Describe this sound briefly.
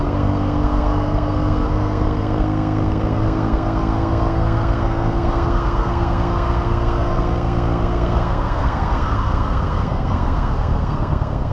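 Honda CRF230F's single-cylinder four-stroke engine pulling hard.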